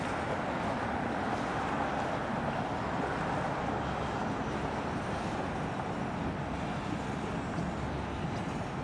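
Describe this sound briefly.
A long freight train of CSX coal hopper cars rolling past, a steady rumble of steel wheels on the rails with no clear changes.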